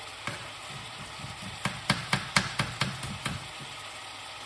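Sharp knocks from kitchen work: a single knock near the start, then a quick run of about eight knocks in under two seconds, over a steady low hum.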